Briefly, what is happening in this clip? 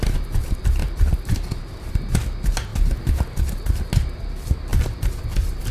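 A deck of tarot cards being shuffled by hand: a steady run of irregular soft card clicks and flicks, with low thumps of handling underneath.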